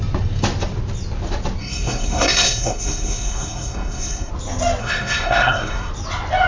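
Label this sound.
chicken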